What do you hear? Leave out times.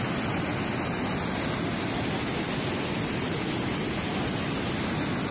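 Floodwater pouring over a reservoir dam's concrete spillway as it overflows: a steady, unbroken rush of falling and churning water.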